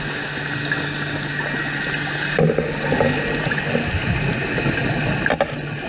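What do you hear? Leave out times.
Underwater sound picked up by a diver's camera: a steady low hum with a few sharp clicks and knocks.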